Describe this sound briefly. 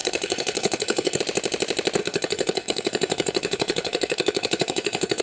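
DLX Luxe 1.5 electropneumatic paintball marker firing in PSP ramping mode.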